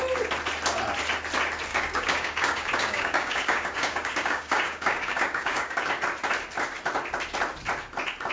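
Audience clapping, a steady patter of many hands that tails off near the end.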